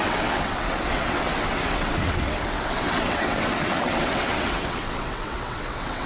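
Small ocean waves washing up onto a sandy beach: a steady wash of surf that swells slightly about three to four seconds in and eases toward the end.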